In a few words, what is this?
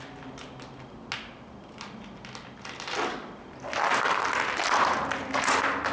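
footsteps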